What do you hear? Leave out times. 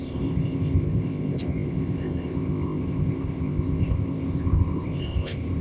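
Jet airliner cabin noise during climb-out: the engines and the rushing airflow make a steady, deep roar, with a faint steady high whine on top.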